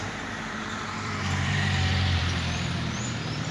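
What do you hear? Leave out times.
Slow-moving city street traffic: cars running past at low speed.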